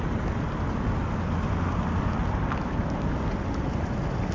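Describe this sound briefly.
Outdoor traffic ambience: a steady low rumble.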